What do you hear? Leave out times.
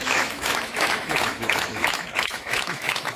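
Theatre audience applauding at a curtain call, a dense, steady clapping that keeps going without a break.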